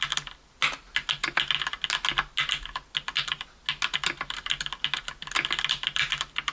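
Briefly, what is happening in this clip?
Typing on a KBDfans Tofu 60% aluminium mechanical keyboard with lubed SP-Star Nana 65 g linear switches on an aluminium plate, under GMK keycaps.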